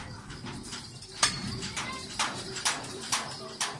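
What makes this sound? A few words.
wheel wrench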